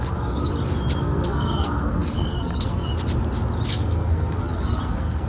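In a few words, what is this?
bird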